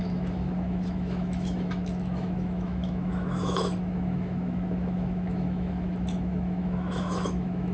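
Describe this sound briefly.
Metal spoon clinking now and then against a ceramic soup cup as miso soup is spooned up and sipped, over a steady low hum.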